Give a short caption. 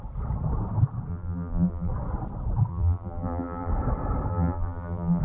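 Muffled, uneven underwater rumble and sloshing of lake water moving around a camera held below the surface as it glides along.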